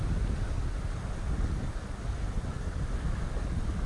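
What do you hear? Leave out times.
Wind buffeting the microphone over the steady rush of a shallow, rippling river.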